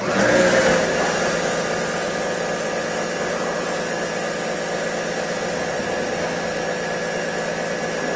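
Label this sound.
pressure washer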